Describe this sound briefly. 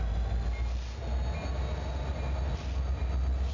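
Several Union Pacific diesel locomotives passing close by, their engines running with a deep, steady rumble.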